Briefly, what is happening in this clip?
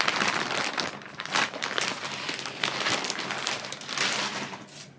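Plastic bag and thin foam wrapping sheet crinkling and rustling as a packaged item is pulled out and unwrapped.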